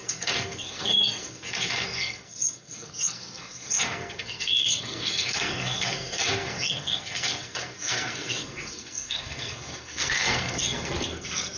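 Red mosaic canaries fluttering in their breeding cages, with brief high chirps scattered through and one louder flurry of wingbeats near the end.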